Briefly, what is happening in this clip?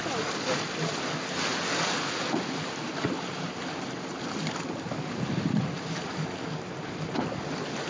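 Steady wind and sea-water noise aboard a boat, with faint voices in the background. A few brief knocks come through.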